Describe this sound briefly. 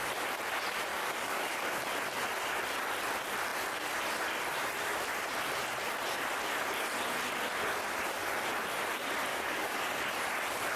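Audience applauding: many hands clapping together in long, steady applause.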